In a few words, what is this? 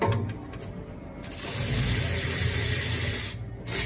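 ratchet wrench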